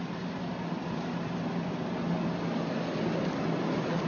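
A motor vehicle engine idling steadily under a haze of street noise, growing slightly louder toward the end, with no distinct knocks or bangs.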